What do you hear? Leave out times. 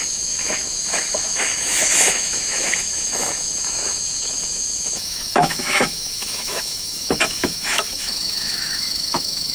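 Steady high-pitched insect chorus of crickets or cicadas, with scattered footsteps and light knocks throughout.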